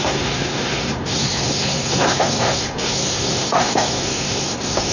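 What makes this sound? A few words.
spray paint can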